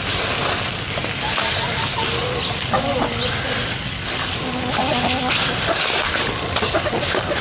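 Chickens clucking quietly in a few short calls, over rustling and footsteps through grass, with a brief louder rustle about six seconds in.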